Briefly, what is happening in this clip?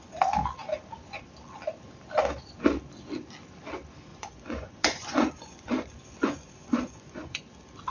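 Hard biscuits, Parle-G among them, snapping and crumbling between the fingers, with crackling of foil biscuit wrappers.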